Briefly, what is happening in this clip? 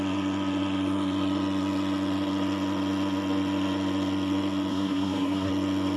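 Portable thermal fogging machine's pulse-jet engine running with a steady, loud buzz while it spews insecticide fog.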